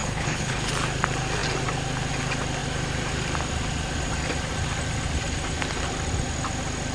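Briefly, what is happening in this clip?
Outdoor ambience: a steady low rumble with a few short, sharp ticks scattered through it.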